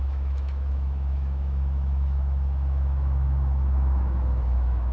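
A vehicle engine's loud, low, steady drone from highway traffic.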